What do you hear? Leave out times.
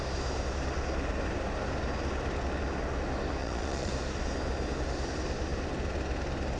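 Robinson R44 helicopter running on the ground at a steady idle, its six-cylinder piston engine and turning rotors making an even drone with a low hum.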